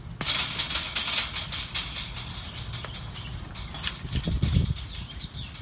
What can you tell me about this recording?
shaking chain link fence vibration
The shaking of a chain link, metal fence.
chain, chain-link, chainlink, clinking, metal, metallic, motion, rattle, rattling, shake, shaking, vibration